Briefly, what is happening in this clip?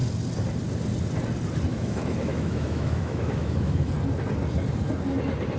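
Double-stack container train rolling past at speed: steady wheel-on-rail noise.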